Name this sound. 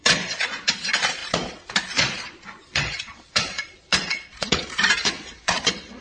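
digging bar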